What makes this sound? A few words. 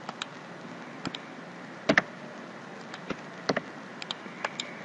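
mouse and keyboard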